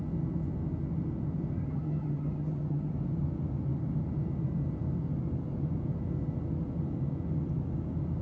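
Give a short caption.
Steady drone of an airliner's jet engines and airflow heard from inside the cabin in flight: an even, deep rumble with faint steady tones above it.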